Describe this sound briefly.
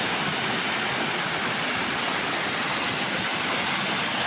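River water rushing over rocky rapids and small cascades, a steady dense rush of whitewater.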